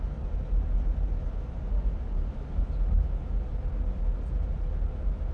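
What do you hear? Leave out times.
Steady low rumble of a coach moving at about 60 km/h through a road tunnel, heard inside the passenger cabin, with a faint steady hum over it.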